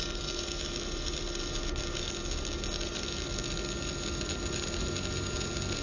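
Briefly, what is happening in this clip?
Stick-welding arc crackling and sizzling steadily as a coated electrode is run along a steel bar, fed by a Lucky Star MIG-285L inverter welder in stick mode.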